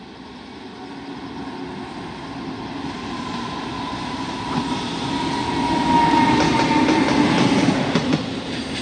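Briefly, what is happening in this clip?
JR Freight EF510 'Red Thunder' electric locomotive approaching and passing at speed.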